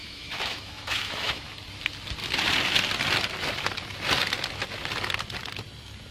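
Thin plastic sheeting crinkling and rustling in irregular bursts as it is handled and lifted, loudest in the middle and settling near the end.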